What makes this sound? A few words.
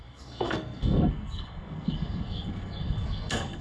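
hand tools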